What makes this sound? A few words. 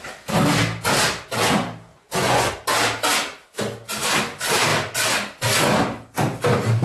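hand saw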